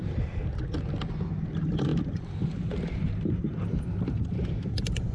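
A steady low hum from the bass boat, with scattered plastic clicks and knocks as a smallmouth bass is fastened to a culling clip and lowered into the livewell. The loudest knock comes about two seconds in, and a quick run of sharp clicks comes near the end.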